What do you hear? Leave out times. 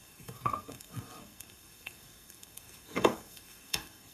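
Kitchen dishes and utensils clinking and knocking on a table.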